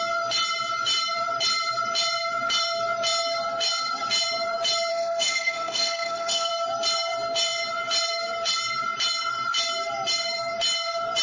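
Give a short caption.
Temple bells ringing rapidly during aarti.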